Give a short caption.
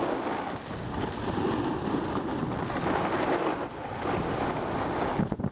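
Wind buffeting the microphone of a camera carried down the slope by a moving snowboarder, mixed with the scrape of snowboards on packed snow.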